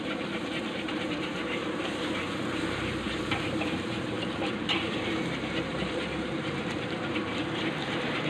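Metal spatula scraping and tapping against an aluminium wok during stir-frying, over a steady frying hiss, with one sharper knock about four and a half seconds in.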